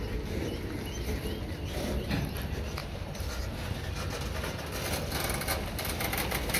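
Loaded stone hopper cars rolling slowly past on the rails, their steel wheels and trucks rumbling and clicking, with a thicker run of clicks in the second half. The sound cuts off abruptly just before the end.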